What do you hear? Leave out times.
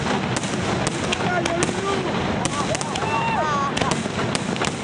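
Aerial fireworks display by Pirotecnia Valenciana: a dense, unbroken barrage of shell bursts and crackling.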